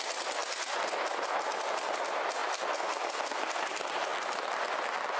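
Paintball markers firing in rapid, continuous strings, many shots a second, with the shots overlapping into a steady rattle.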